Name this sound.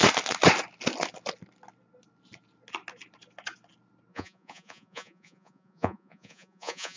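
card pack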